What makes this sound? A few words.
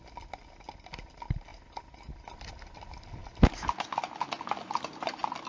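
horse hooves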